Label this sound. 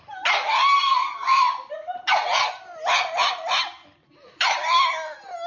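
dog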